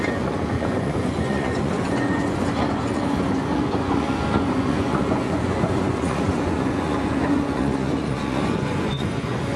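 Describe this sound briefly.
Komatsu PC800LC hydraulic excavator's diesel engine and hydraulics working steadily as it digs and swings loads into a dump truck.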